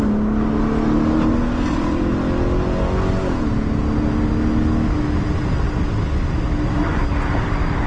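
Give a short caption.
E85-tuned 2012 Hyundai Genesis R-Spec's 5.0-litre V8 heard from inside the cabin, accelerating hard from a stop.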